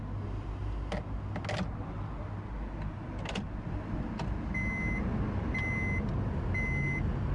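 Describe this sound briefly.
Several sharp clicks.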